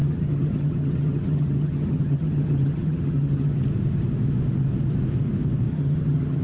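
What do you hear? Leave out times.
Steady low drone of a Boeing 787's cabin in flight: engine and airflow noise heard from inside, unchanging throughout.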